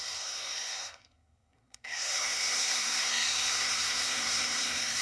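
Electric drill boring small pilot holes through a kayak's coated fabric skin into the mounting block beneath: one run winds down about a second in, then after a short pause the drill spins up again with a rising whine and runs steadily for the second hole.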